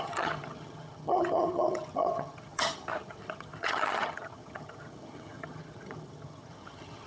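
Tin snips cutting vinyl siding: a few sharp snips, with a longer crunching cut about three and a half seconds in. Three short pitched calls come in quick succession around one and a half seconds in.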